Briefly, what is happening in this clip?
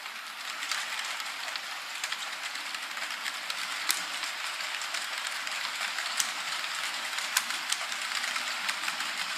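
HO scale model freight train rolling along the layout's track: a steady rolling whir of small metal wheels on rail.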